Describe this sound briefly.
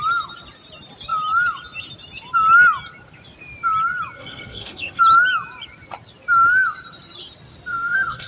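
Birds calling.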